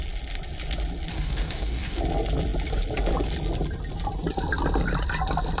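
Underwater ambience heard through an action camera: a steady rush of water with a low rumble and light crackling, busier with bubbling clicks for a second or two near the end.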